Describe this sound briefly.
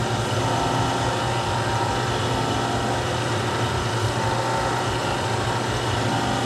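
CNC milling machine cutting a small solid-steel part under flood coolant: a steady machining noise with a whine from the spindle.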